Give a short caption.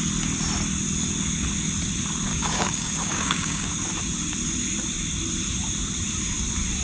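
A steady, high-pitched chorus of night insects.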